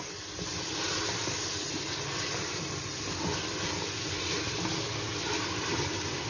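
Mutton pieces sizzling steadily as they fry with tomato masala in a pot, being stirred: the bhunai (browning) stage of the meat.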